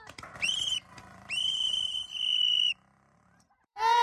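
Referee's whistle giving the game signal: a short blast, then a longer steady blast of about a second and a half.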